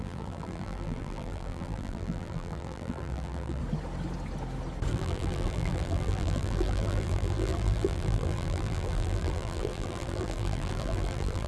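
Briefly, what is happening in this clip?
Water of a small, partially frozen stream trickling and pouring over rocks, a steady splashing rush.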